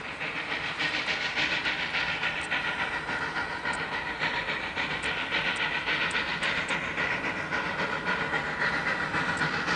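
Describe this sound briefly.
Steam locomotive hauling a passenger train, approaching and running past, growing louder.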